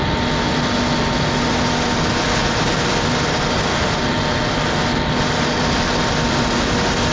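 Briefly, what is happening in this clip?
Bixler 2 electric RC motor glider in flight, heard from its onboard camera: the brushless motor and pusher propeller give a steady whine over a constant rush of air and wind on the microphone.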